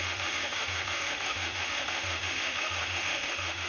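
Starter motor cranking a 2008 Kia Sorento's 2.5-litre four-cylinder turbodiesel without it firing: a steady whirr with an uneven chug of compression strokes. This is priming oil and fuel through a long-stored replacement engine. By ear, the mechanic judges one cylinder slightly short of compression, from hydraulic lash adjusters not yet pumped up.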